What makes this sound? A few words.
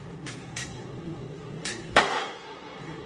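handgun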